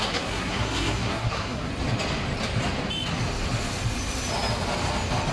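Heavy diesel vehicles running close by, with buses, dump trucks and excavators all working at once: a loud, steady, rattling rumble. A thin high whine comes in near the end.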